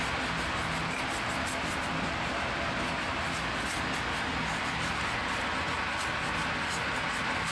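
Soft scratchy brushing of a small paintbrush laying paint onto a craft pumpkin, with faint light ticks from the bristles, over a faint steady low hum and room hiss.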